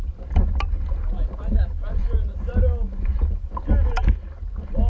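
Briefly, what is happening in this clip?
Outrigger canoe being paddled hard: loud wind rumble on the camera microphone, with irregular splashes and knocks of paddle strokes and water against the hull.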